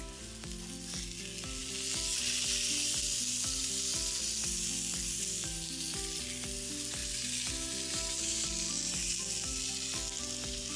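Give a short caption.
Slices of aubergine sizzling as they fry in oil in a pan, the sizzle steady throughout.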